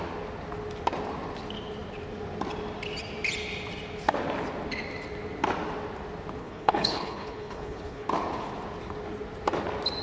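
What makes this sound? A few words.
tennis ball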